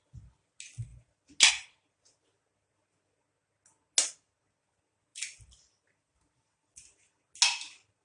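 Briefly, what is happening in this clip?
Eggs being cracked into hot oil in a non-stick frying pan: a series of sharp, irregularly spaced cracks and pops from shells and spitting oil.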